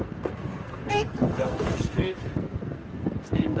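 Wind buffeting the microphone and water rushing along the hull of a single rowing scull under way, with irregular knocks from the rowing stroke. A few short high calls sound about a second in and again near the end.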